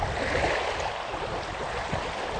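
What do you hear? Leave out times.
Small waves lapping on a gravel shore.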